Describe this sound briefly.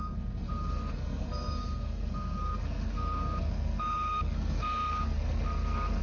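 Heavy road-construction machinery: a low diesel engine rumble.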